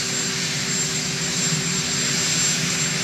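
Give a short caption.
Steady turbine whine and hiss from a parked Sikorsky VH-3 Sea King helicopter, its rotor blades not turning, with a constant high tone and a low hum underneath.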